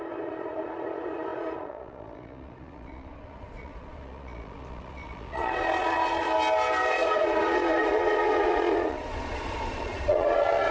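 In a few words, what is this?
train horn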